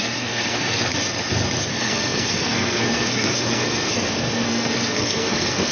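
Steady machine noise of a running weigh-price labeling line for cheese packs, its conveyor belts moving the packages, with a dull thump about a second in.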